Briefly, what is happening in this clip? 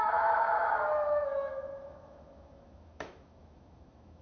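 A single long, drawn-out animal howl that slides slowly down in pitch and fades out, over a steady background hiss.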